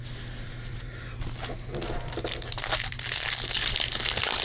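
The plastic wrapper of a baseball card pack being torn open and crinkled in the hands. It starts about halfway through after a quiet stretch and gets louder toward the end.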